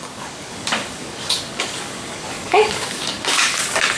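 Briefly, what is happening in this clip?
Handling of a ring-binder planner and its cardboard box: scattered soft taps and paper rustles as it is settled into the box and a paper sheet is laid over it.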